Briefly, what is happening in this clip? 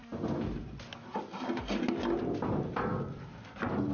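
A welded steel angle-iron tray knocking and scraping as it is set and shifted in a pickup truck bed: an irregular run of knocks and clunks.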